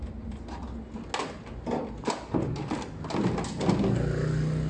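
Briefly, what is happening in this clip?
Plastic parts of an automatic mahjong table knocking and clicking as a plastic panel assembly is unclipped and lifted out of the frame.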